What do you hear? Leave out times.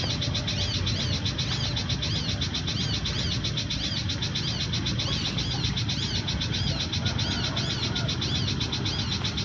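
Recorded bird-lure call played from a speaker to draw in a pied fantail.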